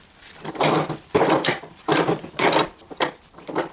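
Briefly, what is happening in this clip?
Metal hand-tool work on a steel pipe clamped in a bench pipe vise: irregular clinks and knocks of steel on steel.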